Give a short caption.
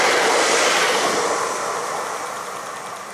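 Electric multiple unit passenger train passing at speed.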